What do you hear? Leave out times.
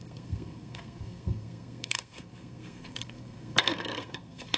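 Clear adhesive tape being pulled off its roll and torn, amid small clicks and rustles of hands working cardstock and wires.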